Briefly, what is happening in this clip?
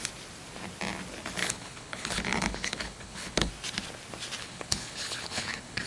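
Close-up handling of paper and craft materials on a journal page: scratchy rustling and scraping with many light, sharp clicks and taps.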